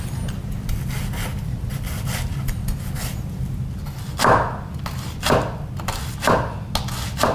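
Chef's knife chopping on a thick wooden chopping board: faint light taps at first, then firm chops about once a second from about halfway through.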